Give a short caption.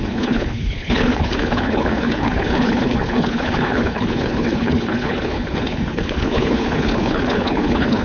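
Steady vehicle running noise: a constant low hum under a continuous rushing noise.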